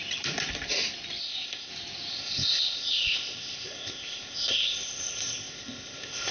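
Small birds chirping in the surrounding forest, short high calls scattered through, with a few sharp clicks about half a second to half a second in and one more near the end.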